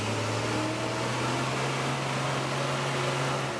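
Engine of a bobbed M35-series military 2½-ton truck (deuce) pulling through deep mud, holding a steady low note under load that falls away just before the end.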